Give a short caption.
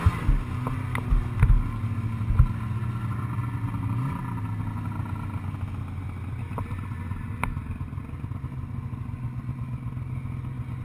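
Snowmobile engine heard from the rider's seat, revving up and down as the sled rides, with frequent sharp thumps.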